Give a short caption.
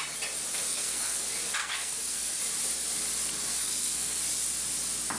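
Spray foam insulation gun hissing as two-part foam is sprayed onto the wall framing.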